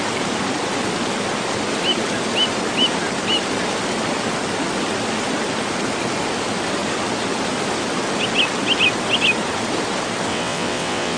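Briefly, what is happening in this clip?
Bird chirps and whistles in short bursts with silence between them, including a run of about seven repeated whistled notes.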